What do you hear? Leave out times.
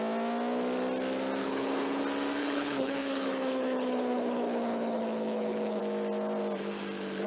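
Sport motorcycle engine heard from an onboard camera at track speed, its pitch climbing under hard acceleration and dropping back on braking and downshifts in repeated sweeps through the lap, with a steady rush of wind noise over it.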